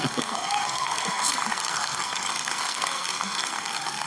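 Audience applauding and laughing, a steady patter of clapping with scattered voices.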